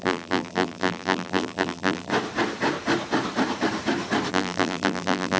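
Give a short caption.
Ivatt Class 2MT 2-6-2 tank locomotive No. 41241 working a passenger train up the line.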